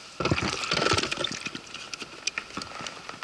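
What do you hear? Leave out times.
Handling noise in an inflatable fishing boat while a just-caught pike is unhooked: irregular knocks, clicks and rustling bursts, with some water sloshing.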